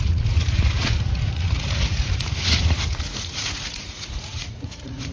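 Crinkling and rustling of a plastic snack wrapper handled by a macaque among dry leaves, in short irregular crackles, loudest about two and a half seconds in.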